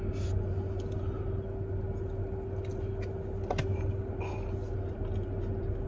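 Car air conditioning running with the engine on, heard inside the cabin: a steady low hum with a constant whine over a blowing hiss. A few small clicks come from handling and eating the food.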